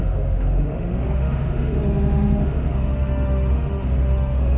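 Loader's diesel engine running with hydraulic whine as the boom works; the pitch dips and then recovers about a second in. A sharp knock comes right at the start. Heard from inside the cab.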